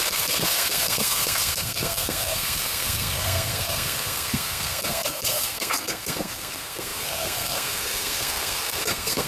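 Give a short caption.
A metal spatula stirs cabbage and potatoes in a kadai (wok) over the fire.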